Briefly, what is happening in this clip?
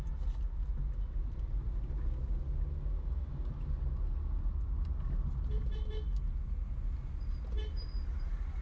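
Steady low rumble of a car being driven: engine and road noise.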